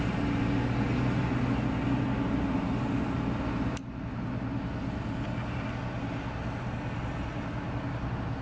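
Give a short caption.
Large mobile crane's diesel engine running steadily with a low hum.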